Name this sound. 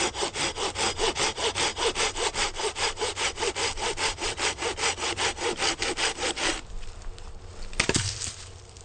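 hand saw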